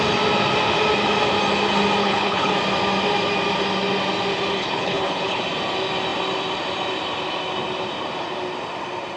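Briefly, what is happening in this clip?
Empty iron-ore wagons of a freight train rolling away along the track. The running noise and a few steady tones fade gradually as the train recedes.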